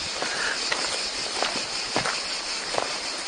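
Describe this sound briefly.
Footsteps of people walking, irregular short steps, over a steady high-pitched insect sound.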